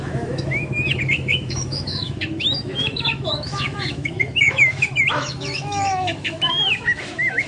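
Oriental magpie-robin singing: a varied run of clear whistles, slurred notes and quick chirps with short gaps, over a steady low hum.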